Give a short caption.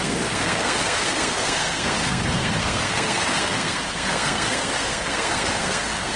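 Steady rush of wind on the microphone over water splashing and hissing along a sailboat's bow and hull as it sails.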